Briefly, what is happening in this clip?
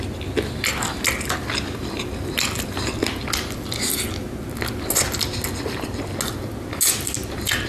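A person eating sauced fried chicken wingettes close to the microphone: biting and chewing, with a steady, irregular run of short wet mouth smacks and clicks as the meat is pulled off the bones.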